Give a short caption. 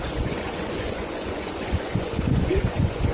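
Shallow mountain river flowing over and around boulders, a steady rush of water with uneven low surges.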